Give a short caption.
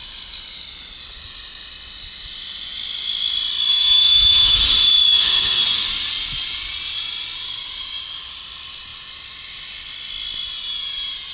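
Radio-controlled model helicopter flying, its high-pitched whine rising and falling in pitch and loudness as it manoeuvres.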